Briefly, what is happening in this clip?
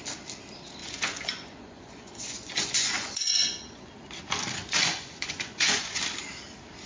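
Short knocks, scrapes and rattles as a plastic paramotor fuel tank is worked loose by hand from its aluminium frame and wire clips.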